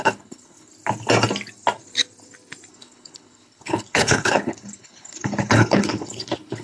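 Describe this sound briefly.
Wet clay diyas being handled in a steel bowl of water: short, irregular bursts of clay clinking and scraping against the steel.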